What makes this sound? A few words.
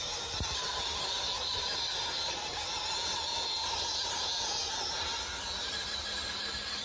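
RC car motor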